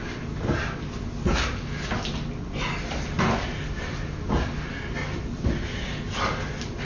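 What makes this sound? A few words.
body thuds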